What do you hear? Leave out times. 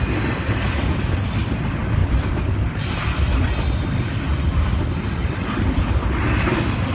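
Double-stack intermodal freight train's container-laden well cars rolling past at speed: a steady, loud rumble of steel wheels on rail, with short high-pitched bursts several times.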